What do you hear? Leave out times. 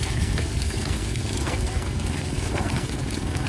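A motor runs steadily with a low hum, while plastic bags of live carp crinkle and rustle as they are handled and tied.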